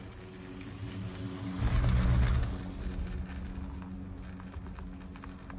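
Gondola lift cabin travelling along the cable: a steady low hum with a few faint steady tones, and a brief louder low rush about two seconds in.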